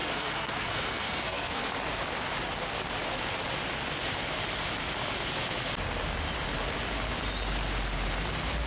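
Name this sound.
road traffic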